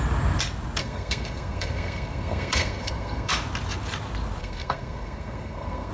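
Hoe blade chopping into hard garden soil: a series of sharp knocks, the two loudest about three quarters of a second apart near the middle, with fainter ones around them.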